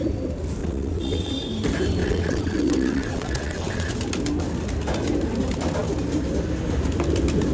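A flock of domestic pigeons cooing continuously in low tones, with scattered light clicks.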